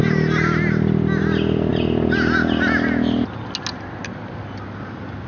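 A steady low hum that cuts off suddenly about three seconds in, with repeated short chirping bird calls over it; a few sharp clicks follow.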